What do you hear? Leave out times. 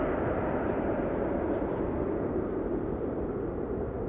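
Three-engined wide-body jet airliner at take-off power, its jet engines giving a steady loud roar as it accelerates down the runway.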